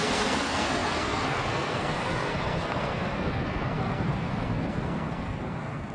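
Jet aircraft engine noise: a loud, even rushing rumble that gradually loses its high end, then cuts off abruptly near the end.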